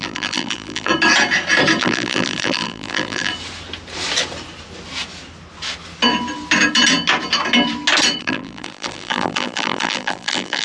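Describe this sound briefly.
Irregular knocking, scraping and rattling as packed chaff and dirt are cleared out by hand around a combine's chopper knives, over a low steady hum.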